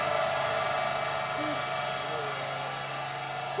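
Loud, dense, distorted audio from an inserted anime clip: a steady buzzing noise with a voice in it, which cuts off suddenly at the very end.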